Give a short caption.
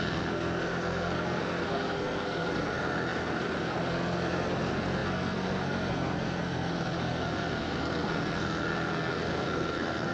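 KTM 390 Adventure's single-cylinder engine running steadily at riding speed on a gravel track, with wind and tyre noise over the bike-mounted microphone.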